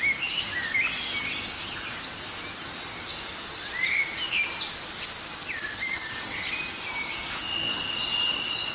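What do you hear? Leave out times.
Recorded nature soundscape of many birds chirping and calling over a steady forest background. A high pulsing buzz, like an insect's, comes and goes several times.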